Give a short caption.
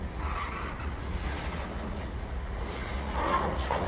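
Freight train gondola cars rolling slowly past: a steady rumble of wheels on rail.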